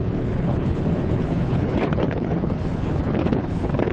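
Wind buffeting the microphone over the steady low rumble of an icebreaking ship under way. From about two seconds in, a run of short crackling and crunching sounds as broken drift ice grinds along the hull.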